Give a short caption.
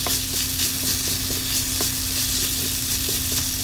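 Ground pork with diced carrot and jicama sizzling steadily in a hot frying pan on high heat, stirred with wooden chopsticks that give small light taps and scrapes against the pan.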